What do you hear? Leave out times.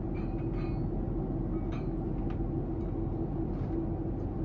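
Steady airliner cabin noise: a loud rumble with a constant hum.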